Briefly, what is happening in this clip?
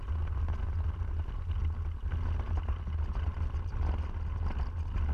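Wind buffeting a handlebar-mounted camera's microphone, with the low rumble of a mountain bike's tyres and the clatter of the bike rolling down a rough grassy singletrack.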